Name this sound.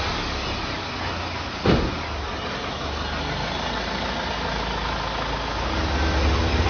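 car engine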